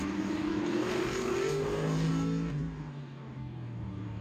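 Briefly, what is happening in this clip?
Racing-car engine revving, its pitch climbing and falling in several slow swells.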